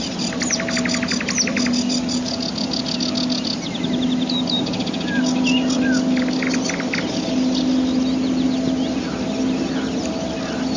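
Morning birdsong: a nightingale sings fast repeated-note trills among many other birds chirping. Underneath, a low drawn-out note keeps coming and going every second or so.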